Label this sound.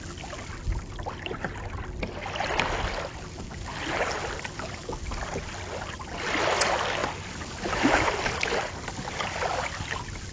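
boat hull water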